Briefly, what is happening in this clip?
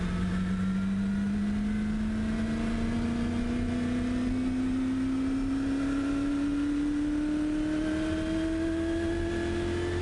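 Land-speed streamliner's engine pulling at full throttle, heard from inside the cockpit, its pitch climbing slowly and steadily as speed builds.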